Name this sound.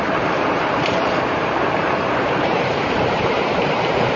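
river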